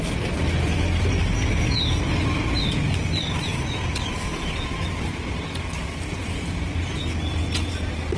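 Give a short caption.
Hand-eating sounds: fingers working rice on a plate and chewing, with faint scattered clicks, over a steady low rumble.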